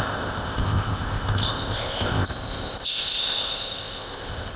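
Basketball dribbled on a hardwood gym floor, giving repeated low thumps, while sneakers squeak on the court. A short sharp scuff comes about three seconds in.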